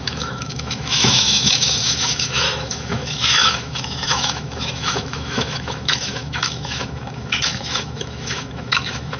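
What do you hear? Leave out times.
Crisp, irregular crunching of raw apple slices being bitten and chewed close to the microphone.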